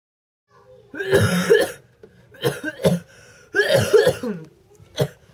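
A teenage boy coughing hard in several separate fits, the first and longest about a second in, then shorter ones.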